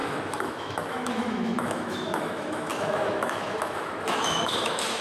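Table tennis balls clicking sharply off paddles and table tops in a quick, irregular series, about two a second, from a rally and the neighbouring tables, over a murmur of background voices.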